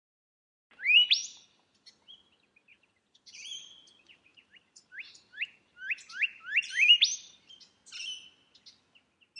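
Birdsong beginning about half a second in: sharp rising chirps, with a run of about seven in quick succession in the middle and scattered shorter notes around them.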